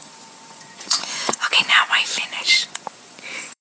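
A woman whispering softly, close to the microphone, starting about a second in, with a couple of sharp clicks near its start; the sound cuts off suddenly just before the end.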